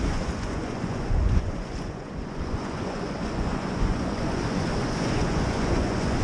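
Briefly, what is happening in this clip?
Whitewater rapids rushing and splashing around a whitewater kayak, heard close up from a GoPro on the paddler, with water washing over the deck and wind on the microphone.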